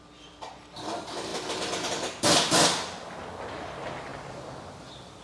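Air-powered tool in a car workshop: about a second and a half of rapid rattling, then two loud sharp blasts close together, fading away.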